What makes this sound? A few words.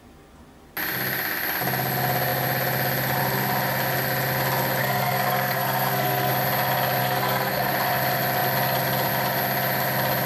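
milling machine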